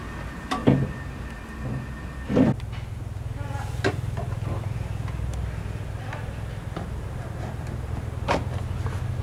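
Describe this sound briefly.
Scattered sharp clicks and knocks of parts being handled by hand under a truck, over a steady low hum.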